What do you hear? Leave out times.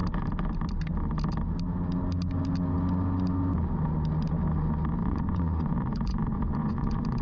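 Jet boat engine running steadily under way.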